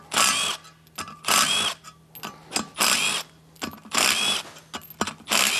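Cordless impact driver with a 1/2-inch socket backing bolts out of the final drive's spindle protector cover. It runs in five short bursts about a second apart, with light metallic clicks between them.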